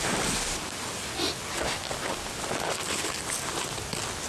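Boots scuffing through dry leaf litter and soil, then a few sharp knocks and light scrapes of stones being set down on bare dirt.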